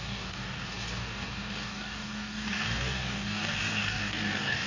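Engine of an armoured army jeep running close by: a steady low hum that gets louder a little past halfway, with a higher whine joining in.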